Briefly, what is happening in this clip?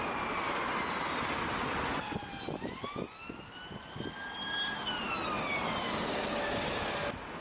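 City road traffic with buses and cars passing, a steady rumble and tyre noise.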